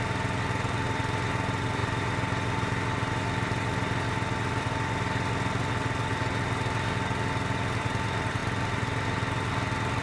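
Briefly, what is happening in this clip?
Engine powering a homemade hydraulic water-well drilling rig, running steadily at an even speed while the rig drills the well.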